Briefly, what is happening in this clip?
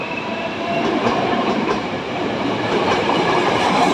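Hankyu 1000 series electric train accelerating away, its motor whine slowly rising in pitch over the rumble of the wheels.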